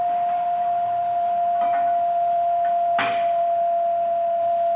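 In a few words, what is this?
milling machine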